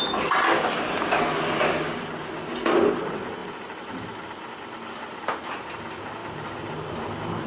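An elevator button beeps briefly, then the car's sliding doors run shut with a few knocks and close with a loud thud about two and a half seconds in. After that it is quieter, with a couple of faint clicks as the ASEA traction car sets off downward.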